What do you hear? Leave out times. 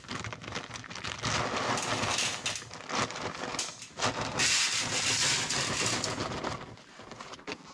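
Shelled corn being poured from a bag into a deer feeder.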